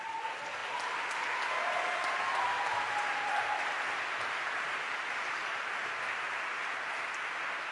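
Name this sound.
applause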